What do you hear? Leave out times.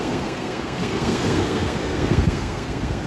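Small waves washing onto a sandy beach, a steady rush of surf that swells and eases, with some wind on the microphone.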